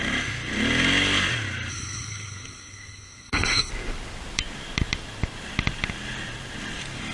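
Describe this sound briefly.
2004 Polaris Sportsman 500 H.O. ATV's single-cylinder engine running, its revs rising and falling again and again.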